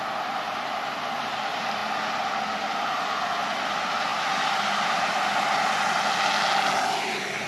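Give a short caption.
Road traffic echoing out of a highway tunnel.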